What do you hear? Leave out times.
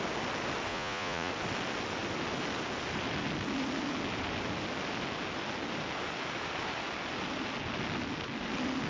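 Airflow rushing over the microphone of a camera mounted on a hang glider in flight.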